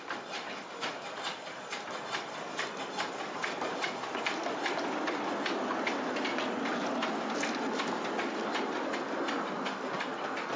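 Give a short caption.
A 15-inch gauge miniature steam locomotive running light at walking pace, with a rhythmic train of clicks and puffs over a steady rush of steam.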